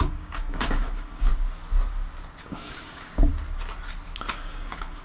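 Stiff trading cards being handled and flipped through by hand: soft sliding with scattered light taps and clicks, the loudest about three seconds in.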